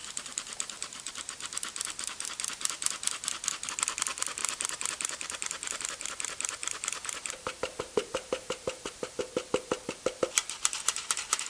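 Hand-operated metal flour sifter being worked over a glass bowl, its handle clicking as the agitator scrapes flour through the mesh: a fast, even clicking of about four to five strokes a second. The clicks get louder and slightly ringing about seven seconds in.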